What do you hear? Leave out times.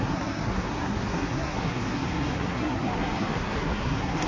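Steady city road traffic noise, vehicles passing continuously at street level.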